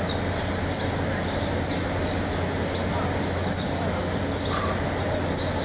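Steady murmur of a large crowd, with birds chirping over it in short, high, falling chirps about every half second, and a low steady hum underneath.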